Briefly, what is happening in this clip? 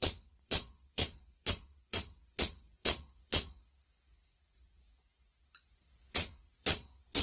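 Hammer tapping a steel pin punch to drive the pivot pin out of an old double hole punch.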